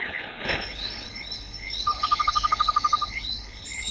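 Birds chirping and calling, with a rapid trill of about ten notes a second, lasting just over a second, near the middle.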